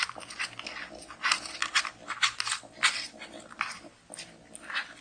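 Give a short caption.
Kittens wrestling on a fleece and towel bed.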